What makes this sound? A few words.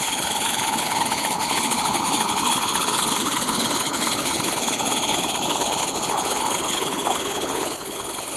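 steam locomotive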